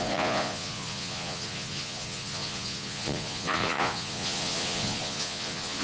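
Fish sizzling faintly in a frying pan over a steady low hum, with one brief loud noise about four seconds in. Near the end a wooden spatula clicks and scrapes against the pan as the fish is stirred.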